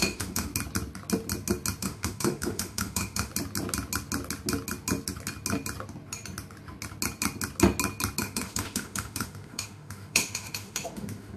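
A fork beating a thin mixture of melted Oreo cream filling and milk in a glass bowl, its tines clicking and scraping against the glass about six times a second.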